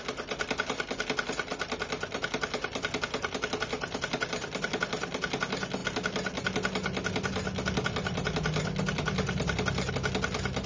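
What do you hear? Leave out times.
Sewing machine running, stitching a seam through the blouse fabric and its pinned lining with fast, even ticking of the needle.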